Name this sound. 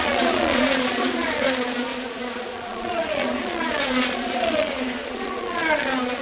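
race car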